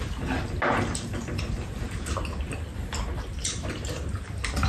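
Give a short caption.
Spoons and chopsticks tapping and scraping against ceramic bowls during a meal: scattered light clicks at irregular intervals, some with a brief ring.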